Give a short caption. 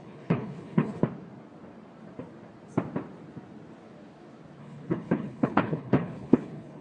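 Aerial firework shells bursting: about fifteen sharp bangs at irregular intervals.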